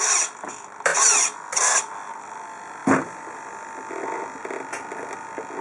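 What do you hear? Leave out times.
RC servos whirring in four short bursts, working the shift and clutch-brake steering linkages on a tank model's two-speed gearbox.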